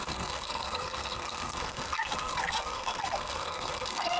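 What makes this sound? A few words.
water tap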